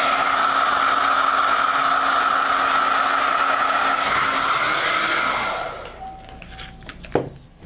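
Handheld hair dryer running, a steady rush of air with a high whine, blowing onto wet liquid latex to dry it. It switches off about five and a half seconds in and winds down, followed by a couple of light knocks.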